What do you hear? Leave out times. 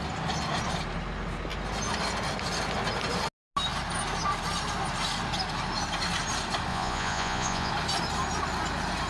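Diesel engine of a Komatsu D31A crawler bulldozer running steadily while it pushes rock fill.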